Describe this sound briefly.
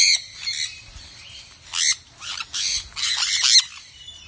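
Sun conures squawking: many short, high-pitched calls in quick runs.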